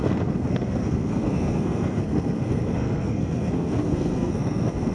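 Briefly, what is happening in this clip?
Steady rush of wind buffeting the microphone of a car-roof-mounted camera, mixed with the road noise of the car driving at speed.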